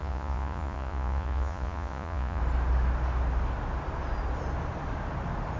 Asker, Norway, forest and subway